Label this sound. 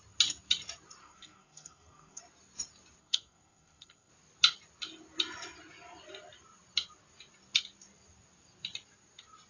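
hand tools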